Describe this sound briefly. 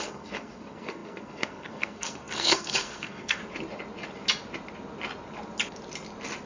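Close-miked eating: several loud slurps of pho rice noodles and broth, with crunchy bites and chewing of deep-fried shrimp and many small crackles and clicks between them.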